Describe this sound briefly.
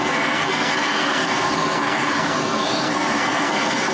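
Handheld gas torch burning with a loud, steady hiss while it preheats a copper piece in a graphite mold.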